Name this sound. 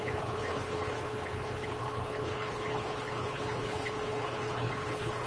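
keyboard clicks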